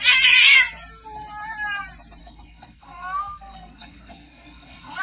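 A serval and a domestic cat squabbling: a loud, sharp hiss just after the start, then three short, wavering meowing calls, the last near the end.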